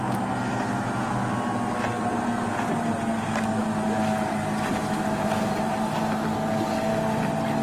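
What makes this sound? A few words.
outboard motor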